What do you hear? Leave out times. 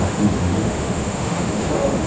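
Meadow insects chirring in one steady, high-pitched band, over a constant even hiss.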